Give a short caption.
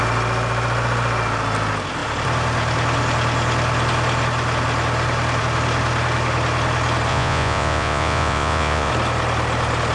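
Engine of a large US Army rough-terrain forklift running under work, steady and low.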